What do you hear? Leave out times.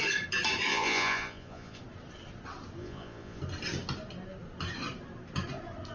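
A metal spoon scraping and clanking against a metal cooking pan as food is stirred over a wood fire.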